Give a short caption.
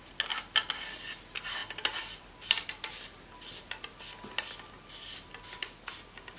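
Phosphor bronze bore brush on a cleaning rod being worked slowly through a 20-bore Beretta Silver Pigeon over-and-under barrel, turning as it goes: a run of irregular scratchy rasps of the bristles scrubbing the bore. This spreads the Young's 303 cleaner along the barrel as a first scrub.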